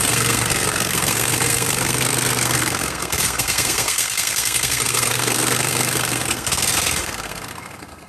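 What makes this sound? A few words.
lawn tractor engine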